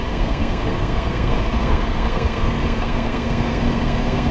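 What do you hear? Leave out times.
Triumph Tiger 1200 motorcycle's three-cylinder engine running at a steady pace while riding, under a constant rush of wind and road noise.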